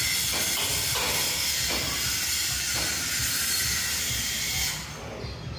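Electric arc welding on the steel truck cargo body: a steady crackling hiss from the arc, which stops about four and a half seconds in.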